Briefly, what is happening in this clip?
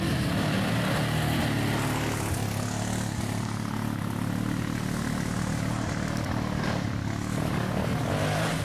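ATV engines running and revving hard.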